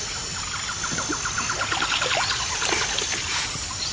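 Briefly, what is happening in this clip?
Outdoor nature ambience: a high insect trill repeating in even pulses over a soft steady background.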